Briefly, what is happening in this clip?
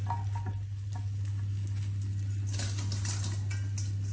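Oiled vegetable wedges being handled in a stainless steel bowl and set into a roasting dish: soft wet clicks and rustles a few times, over a steady low hum.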